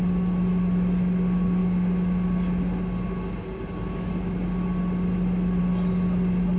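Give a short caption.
Boeing 717 jet taxiing, heard from inside the cabin: its Rolls-Royce BR715 turbofans give a steady low drone over a constant rush of noise.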